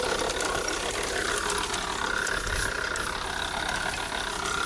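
Farmtrac tractor engine running steadily while pulling a potato digger, whose metal rod elevator chain rattles with many small clicks as it lifts and shakes out potatoes and soil.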